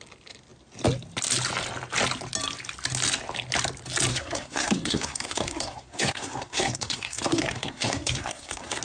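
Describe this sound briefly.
Hands squeezing and folding glossy slime.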